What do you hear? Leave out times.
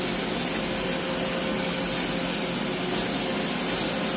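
An iRobot Roomba e5 and an Aldi robot vacuum running together, giving a steady whir of suction fans and brushes over a low, even hum, with a few faint clicks.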